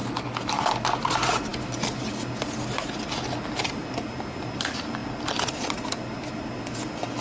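Hands handling a small cardboard box, its paper insert and a small metal charging cable: scattered clicks and taps with short paper rustles, the sharpest click about half a second in and another about four and a half seconds in.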